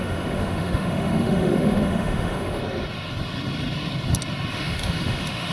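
Airbus A380 airliner's four Rolls-Royce Trent 900 turbofan engines running as the jet moves slowly along the runway: a steady low rumble under a whine of several held tones. The rumble eases a little about halfway through.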